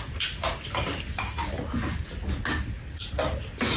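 Spoons lightly clicking and tapping against bowls and a pan while eating: a few scattered small ticks, the clearest in the second half.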